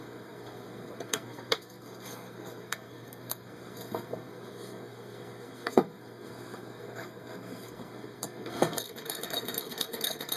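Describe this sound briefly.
Antique Clemens Müller hand-crank sewing machine stitching through six layers of denim.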